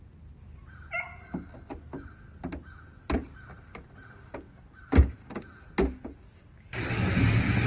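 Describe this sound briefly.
Hooves knocking and clattering on a car's metal hood and windscreen as a goat climbs and jumps across it, in scattered sharp knocks.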